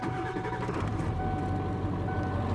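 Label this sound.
diesel engine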